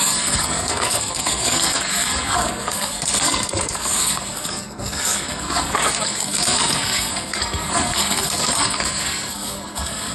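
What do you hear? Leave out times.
Hands squeezing and pressing a pile of carved soap shavings, the brittle flakes crunching and crackling in dense, continuous clicks.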